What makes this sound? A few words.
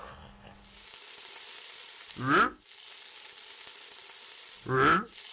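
sound effects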